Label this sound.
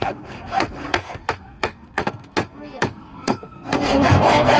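wood knocking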